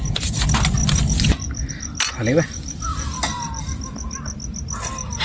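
Night insects, crickets, chirping in an even, rapid pulse of high chirps, with a few clinks of a spoon against a metal cooking pot near the start.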